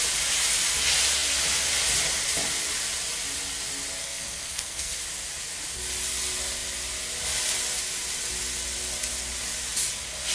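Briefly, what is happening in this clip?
Chicken and broccoli sizzling in a hot oiled non-stick wok as they are stir-fried.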